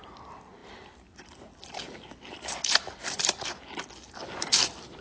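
Close-miked chewing and mouth sounds of someone eating tuna pasta, with a run of sharp wet clicks and smacks about halfway through.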